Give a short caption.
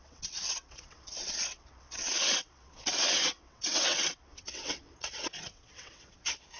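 Shovel blade scraping and digging into sandy soil, stroke after stroke.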